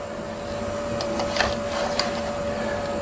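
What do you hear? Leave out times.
Steady electrical hum.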